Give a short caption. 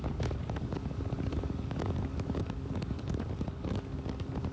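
Jonway YY350-9a motorcycle engine running steadily at freeway cruising speed, a constant drone with a steady hum. Heavy wind rushes and buffets over the microphone.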